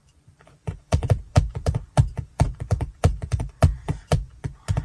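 Irregular quick taps and light knocks, several a second, beginning about a second in.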